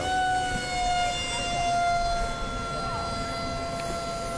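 Electric motors and propellers of a small three-rotor VTOL drone whining in flight. The pitch jumps up sharply right at the start as the throttle comes up, then holds nearly steady, sagging slightly.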